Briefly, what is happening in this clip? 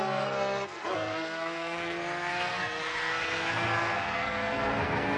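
Historic 1960s BRM Formula One racing cars running at speed past the trackside, their engine notes rising and falling in pitch with the throttle and gear changes.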